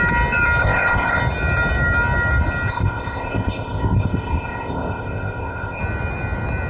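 Freight train rolling past at speed: a steady low rumble with a few heavy wheel thumps midway. Over it runs a steady high ringing tone of several notes together, which stops near the end.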